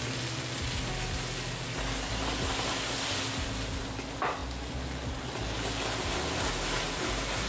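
Grouper fillets sizzling in a hot oiled frying pan over a gas burner, the pan flaring up in a flambé, with one sharp clack about four seconds in.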